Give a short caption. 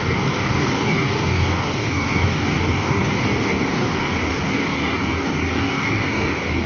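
Mahindra Arjun Novo 755 DI 4WD tractor's diesel engine running steadily under load, driving a rear rotavator through flooded paddy mud while puddling.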